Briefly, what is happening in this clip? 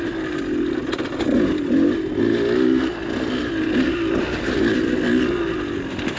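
KTM 200 two-stroke dirt bike engine, heard from the rider's seat, revving up and down continually as the throttle is worked along the trail, with some clatter and scraping from the bike.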